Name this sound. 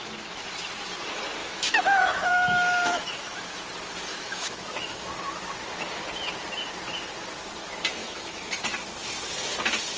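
rooster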